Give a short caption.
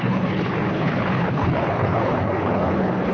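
Steady roar of propeller aircraft engines on an old film soundtrack.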